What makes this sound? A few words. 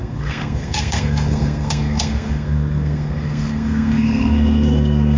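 engine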